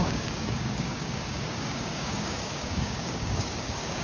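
Heavy thunderstorm downpour: a steady, dense hiss of torrential rain.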